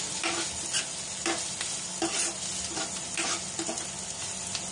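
Chopped onion, carrot and capsicum sizzling in a little hot oil in a kadhai while a spatula stirs them, scraping across the pan about once a second. The vegetables are being sautéd on medium heat.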